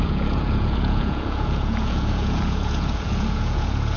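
Small tiller outboard motor running steadily under way, pushing the boat along, with water rushing in its wake.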